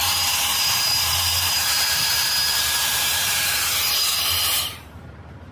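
Hot air styler (Dyson Airwrap dupe) with a round brush attachment, its fan running with a steady rush of air and a faint high whine. It cuts off about four and a half seconds in.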